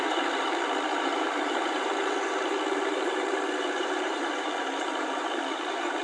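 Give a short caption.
Tractor on steel half-tracks pulling a rotary tiller through wet paddy, its engine running as a steady drone with many held tones.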